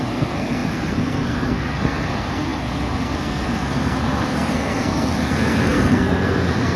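Road traffic passing close by: cars and a van driving past with steady engine and tyre noise.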